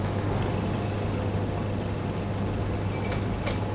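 A faint steady hum, then, about three seconds in, a handful of light clicks and small rattles as thermocouple probe wires and a probe are handled against a glass beaker.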